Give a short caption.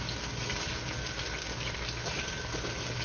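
Onions frying in oil in a pot, a steady sizzle.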